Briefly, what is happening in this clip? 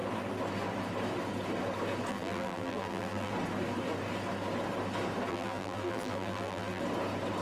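Miele Automatic 416 front-loading washing machine tumbling a wash.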